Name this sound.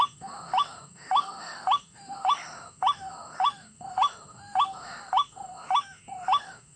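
bird call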